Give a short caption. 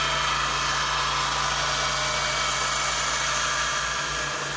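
A few clicks and knocks.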